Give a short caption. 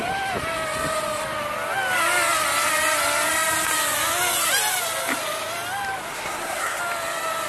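Parrot Swing mini drone flying, its four small electric motors and propellers giving a buzzing whine whose pitch wavers up and down as it is steered.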